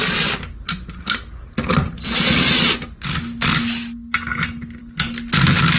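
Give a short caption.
Hand tools and metal clutch parts clicking and clinking during clutch assembly.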